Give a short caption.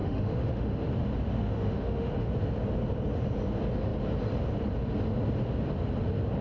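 Steady interior running noise of an E5 series Shinkansen travelling at speed: a loud, even low rumble of wheels on rail and air rushing along the car body.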